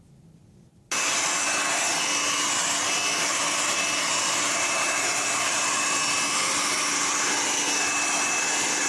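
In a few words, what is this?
hair dryer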